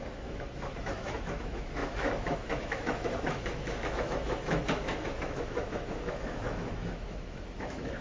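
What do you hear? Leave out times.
Footsteps on a city footpath, a dense run of clicking steps from several walkers, over a low steady street hum.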